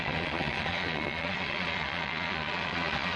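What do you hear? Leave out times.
Union Pacific manifest freight train's covered hopper cars rolling past at close range: a continuous rumble and rattle of steel wheels on the rails, with thin steady high-pitched metallic tones ringing over it.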